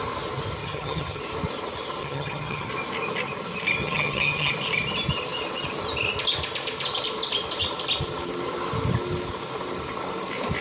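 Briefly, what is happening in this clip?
Small birds calling around a lagoon: repeated bursts of rapid, high chattering notes.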